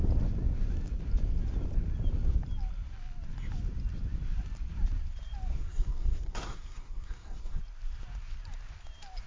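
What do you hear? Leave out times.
Wind rumbling on the camera microphone outdoors, with footsteps scuffing in loose sand and a couple of louder thumps early on.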